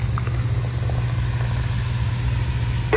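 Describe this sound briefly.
Coca-Cola pouring into a ceramic slow-cooker crock and fizzing, with fine crackling from the bubbles.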